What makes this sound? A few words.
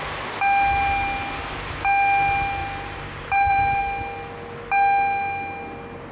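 level crossing bell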